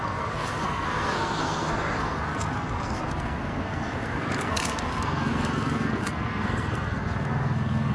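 Passing road traffic on the causeway, with one vehicle's engine hum growing louder in the second half. A few light clicks about four and a half seconds in.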